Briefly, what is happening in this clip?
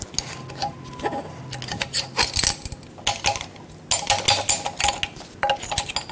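Metal hand tools and engine main bearing caps clinking and clanking as the main caps are pried loose and lifted off a Ford 5.4 3-valve V8 block.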